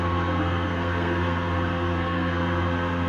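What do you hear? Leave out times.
Steady electrical hum with a few fixed tones above it over faint hiss.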